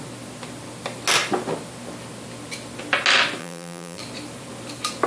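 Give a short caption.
Small computer parts and a screwdriver being handled on a wooden tabletop and a bare circuit board: a scattered run of sharp clicks and knocks.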